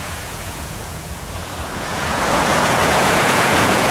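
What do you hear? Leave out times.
Ocean surf washing ashore: one wave at its peak as it starts, fading.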